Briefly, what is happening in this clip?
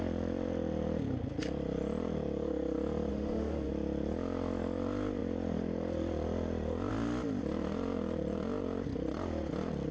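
Dirt bike engine running on a rough trail ride.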